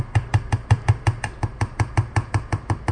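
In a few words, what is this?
pulsing buzz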